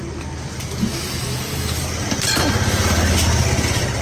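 A low engine rumble that grows louder to a peak about three seconds in and then eases, like a motor vehicle passing, with a single sharp clack about two and a half seconds in.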